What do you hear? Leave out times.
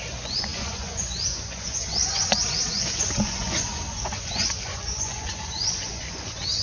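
A bird calling in short, high, rising chirps, repeated in quick runs of three or four, over a steady low background rumble.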